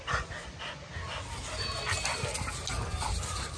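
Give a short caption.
Two dogs at rough play, giving short yips and whines.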